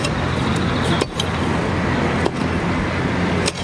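Pickaxe striking into gravel ground while digging a hole: four sharp blows, about one every second and a quarter.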